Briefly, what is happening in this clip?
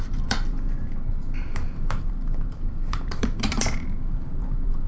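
Hockey trading cards and their packaging being handled: an irregular run of small clicks, taps and rustles as packs are opened and cards are slid and sorted.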